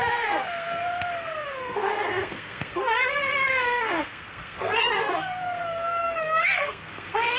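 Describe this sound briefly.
Kittens yowling at each other while squaring off in a play-fight: about five long, wavering calls that rise and fall in pitch.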